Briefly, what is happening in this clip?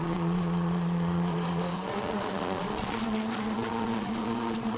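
VW Polo rally car's engine at full effort, heard from inside the cabin.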